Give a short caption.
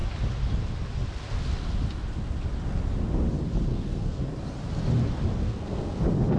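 Wind buffeting the microphone of a camera mounted on the outside of a moving vehicle: a dense low rumble that swells and eases.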